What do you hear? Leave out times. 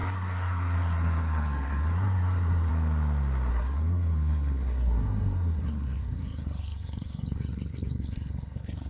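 Exhaust of an Audi A4 2.0 TFSI turbocharged four-cylinder, pulling away and accelerating through four upshifts, each a rising pitch cut by a short drop at the gear change.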